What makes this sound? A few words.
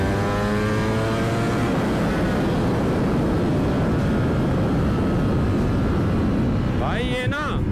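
motorcycle engine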